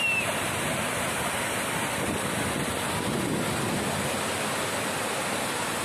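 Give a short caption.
Heavy rain and muddy floodwater rushing down a street: a steady, dense wash of water noise.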